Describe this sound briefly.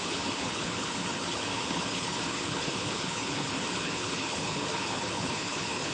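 Band sawmill blade cutting through a large joar log: a steady, unbroken hiss of the blade in the wood over the running mill.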